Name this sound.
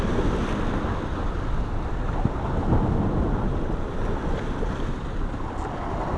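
wind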